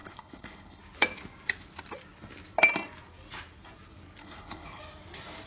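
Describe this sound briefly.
Steel utensils clanking: a few sharp metallic knocks with a short ring.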